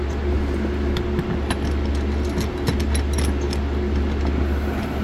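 Scattered light metallic clicks and taps, most between about one and four seconds in, as a picked brass mortise lock cylinder is handled and worked out of a small bench vise. A faint steady low hum runs underneath.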